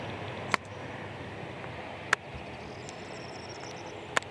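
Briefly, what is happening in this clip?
ATR 72 turboprop climbing out after takeoff.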